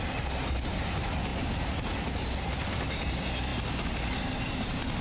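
Norfolk Southern intermodal freight train passing, its flatcars loaded with highway trailers: a steady, loud noise of steel wheels rolling on the rails.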